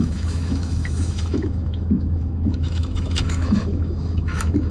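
Steady low rumble aboard a small boat on the water, with light knocks every half second or so and a few sharp ticks.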